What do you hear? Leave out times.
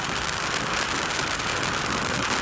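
Keystone Fireworks Maximum Overload ground fountain burning with a steady hissing spray of sparks.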